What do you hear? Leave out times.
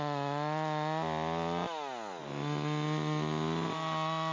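Stihl 020 AV Super two-stroke chainsaw running at full throttle through cuts.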